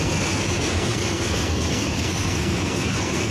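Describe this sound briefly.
Freight cars of a mixed train (tank cars, covered hoppers, gondolas) rolling past close by: a steady rumble with a running clatter of wheels over the rail joints.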